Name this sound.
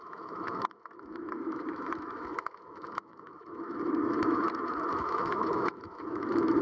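underwater water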